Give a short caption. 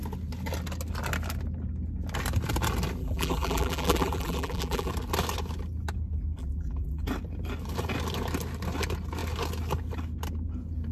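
Close-up chewing and biting of a Philly cheesesteak sandwich.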